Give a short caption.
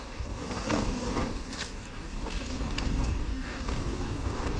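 Wind rushing over the microphone of a handlebar-mounted camera on a moving mountain bike, with tyre noise and scattered clicks and rattles.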